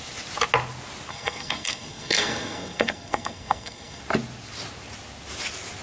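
Scattered sharp clicks and taps, about seven of them, from a yellow-and-black folding hex-key set being handled and folded. The loudest click comes about two seconds in.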